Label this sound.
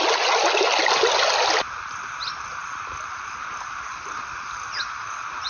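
river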